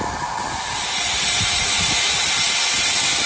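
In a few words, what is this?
steam locomotive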